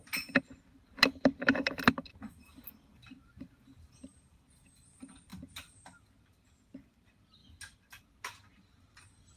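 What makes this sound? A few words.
rifle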